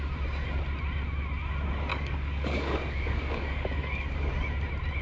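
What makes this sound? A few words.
waves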